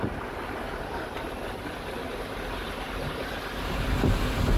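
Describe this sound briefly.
Steady road and wind noise from a moving pickup truck.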